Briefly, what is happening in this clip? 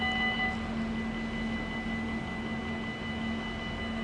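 Electric level-crossing bells ringing with a steady, ringing tone.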